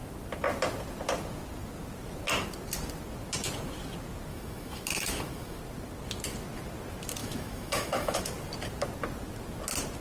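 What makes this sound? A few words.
wrench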